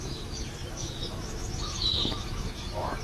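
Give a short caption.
Birds chirping faintly: scattered short, high calls, with a few louder bursts spread through, over a low steady background hum.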